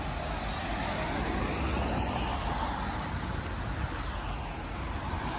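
Road traffic going by on a wet road: a steady hiss of tyres with engine rumble from passing cars.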